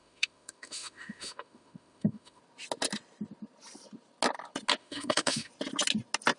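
Small craft-wood blocks and hand tools being handled on a cutting mat: irregular light taps, clicks and short scrapes as pieces are set down and a pencil marks the wood. The handling is busiest and loudest just past the middle.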